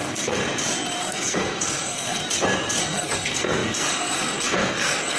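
Heavy rapier wire mesh loom running, clacking about once a second with each weaving cycle, over a faint steady high whine.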